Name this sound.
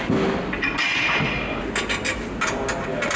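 metal plate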